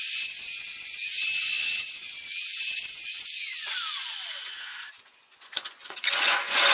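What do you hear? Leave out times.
Angle grinder with a thin cut-off disc cutting through the head of a steel bolt held in a bench vise; its whine wavers as the disc bites.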